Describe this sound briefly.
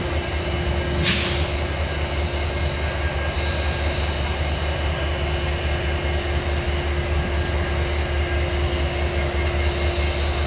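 Union Pacific diesel-electric locomotives, among them an SD70ACe, rolling past at a crawl with their engines running in a steady low drone. Four short sharp noises cut in over the drone in the first two-thirds.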